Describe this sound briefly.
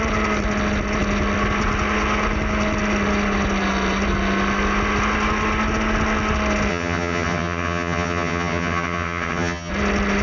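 Motorcycle engine running steadily at road speed, its pitch drifting slowly up and down with the throttle, over a rush of wind.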